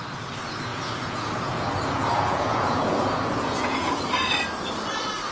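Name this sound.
vehicle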